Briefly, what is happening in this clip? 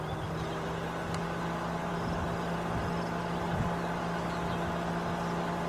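Vehicle engine idling with a steady low hum.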